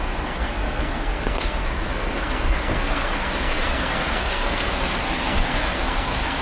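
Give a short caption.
Steady rushing water noise.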